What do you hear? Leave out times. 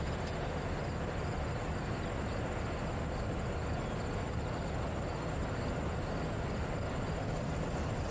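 Summer insects: a steady high-pitched drone with rapid chirping just below it, over a low steady rumble.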